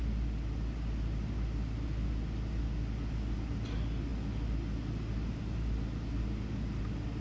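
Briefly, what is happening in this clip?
Cabin noise of a Boeing 777-200ER taxiing, heard from inside the cabin: its Rolls-Royce Trent engines at low thrust give a steady hum and rumble.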